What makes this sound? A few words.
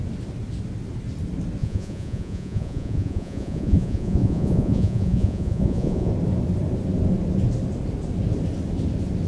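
thunder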